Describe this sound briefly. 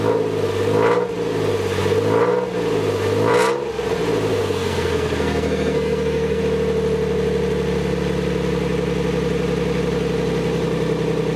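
2005 Toyota Tacoma V6 idling through AFE headers, Y-pipe and a MagnaFlow cat-back exhaust.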